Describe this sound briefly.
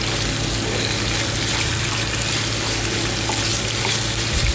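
Chicken pieces sizzling in oil in a nonstick wok as a spatula stirs and turns them, with scattered scrapes and clicks of the spatula against the pan. A steady low hum runs underneath.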